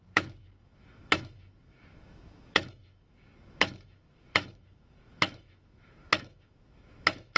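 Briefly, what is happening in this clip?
Shots from an AR-style semi-automatic rifle fired one at a time.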